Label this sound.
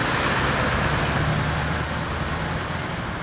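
truck engine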